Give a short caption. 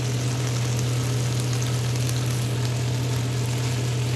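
Rohu fish pieces shallow-frying in mustard oil in a nonstick pan, sizzling over a steady low hum.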